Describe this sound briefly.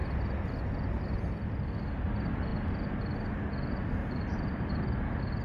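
Outdoor town street ambience with road traffic going by: a steady wash of vehicle noise.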